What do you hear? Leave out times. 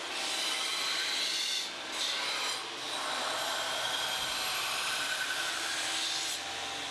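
Belt grinder running with a steel dagger blade pressed against the belt to grind its bevels: a harsh, steady rasp that shifts as the blade is worked.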